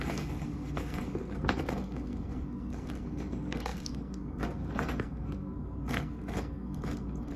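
Plastic bag of dark brown cane sugar crinkling and crackling irregularly as it is gripped and worked at the top by hand.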